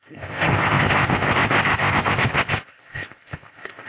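A person's rolling, rattling trilled call to a bison herd, lasting about two and a half seconds, with roughly ten pulses a second, then stopping.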